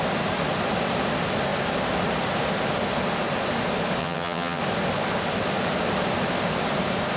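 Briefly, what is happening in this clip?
Whitewater river rapids rushing steadily, an even, unbroken sound of water with nothing else standing out.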